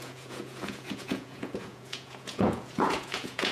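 Large kitchen knife sawing through the crisp crust of a baked filled bread loaf (Dresdner Handbrot): a run of short crackling crunches, loudest about two and a half seconds in.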